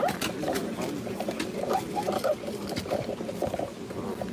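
Hoes chopping into and scraping loose soil as a grave is filled in, giving irregular soft thuds, scrapes and clicks.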